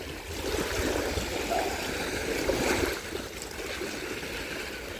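Small waves washing over a pebble shingle beach at the water's edge, swelling about half a second in and easing off after about three seconds.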